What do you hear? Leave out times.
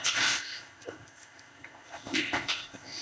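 Close-up chewing and wet mouth sounds of people eating a cooked moringa dish with flatbread, in scattered smacks and clicks with short pauses between.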